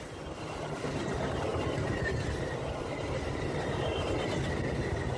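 Metra bi-level stainless passenger cars rolling past close by: steel wheels on the rails make a steady rumble with a clickety-clack over the joints and a faint high squeal.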